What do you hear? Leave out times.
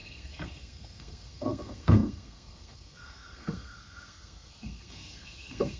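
2x6 lumber frames knocking against each other and the wooden deck as one frame is lifted and set in place: a handful of wooden knocks.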